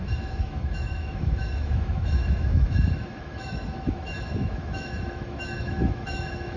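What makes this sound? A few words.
locomotive bell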